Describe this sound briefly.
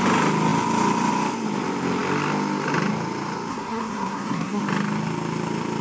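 Engine of a large radio-controlled CARF Su-31 aerobatic model plane running at low throttle.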